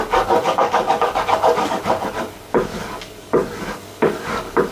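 A cooking utensil scraping and stirring eggs in a frying pan: quick repeated strokes for about two and a half seconds, then four separate knocks against the pan.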